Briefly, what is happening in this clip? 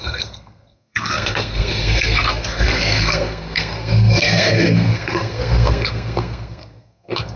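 Close-up chewing of a raw minced-meat salad with crisp fresh vegetables.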